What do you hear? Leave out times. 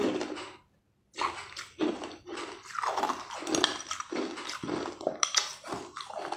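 Close-miked eating sounds: wet slurping, sucking and chewing of spoonfuls of a green liquid dessert with soft blue balls, in irregular bursts with short pauses.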